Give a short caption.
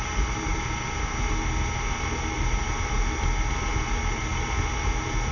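Electric stand mixer motor running at a steady speed, its flat beater creaming butter and sugar in a stainless steel bowl.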